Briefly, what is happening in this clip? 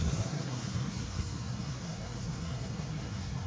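Steady low rumble with an even hiss above it, with no clear single event.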